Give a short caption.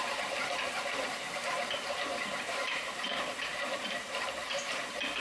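Small electric motor spinning a Benham disc, whirring and rattling with a steady hum.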